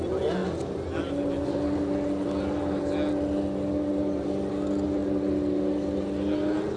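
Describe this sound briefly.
Several race car engines idling on the starting grid, their idle notes shifting now and then.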